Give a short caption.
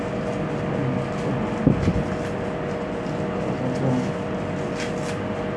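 Scattered light clicks and rustles from hands working the metal end fitting of a flexible basin mixer hose and its plastic wrapping. Under them runs a steady background hiss with a constant hum.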